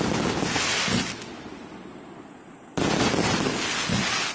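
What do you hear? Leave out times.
A King Guan Du 1000-shot fireworks cake firing in volleys.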